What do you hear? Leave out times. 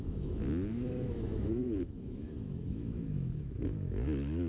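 Motocross bike engine heard on board from the rider's helmet, revving up and down again and again as the throttle is worked.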